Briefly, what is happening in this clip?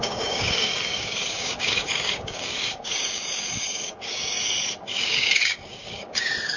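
A gouge cuts a spinning wood blank on a lathe: a continuous rough scraping hiss as thick shavings peel off. It is broken by many brief gaps as the tool lifts off, with a whistling tone that slides downward now and then as the cut moves along.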